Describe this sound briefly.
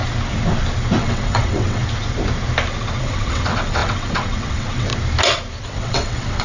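Clicks and light knocks of metal parts being handled inside an opened transceiver chassis, as screws and the heat sink are worked loose.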